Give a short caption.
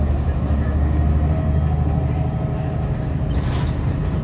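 Transit bus engine and drivetrain running steadily with a low hum, heard from inside the bus.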